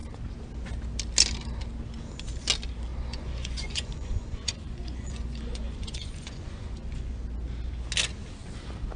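Clothes hangers clicking and scraping along a metal clothing rack as garments are pushed aside, with a few sharp clinks, the loudest about a second in and near the end, over a steady low hum.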